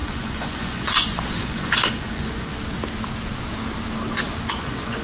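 A piece of roasted chicken being torn apart by hand: two short crackly tears about one and two seconds in, then a couple of faint ticks near the end.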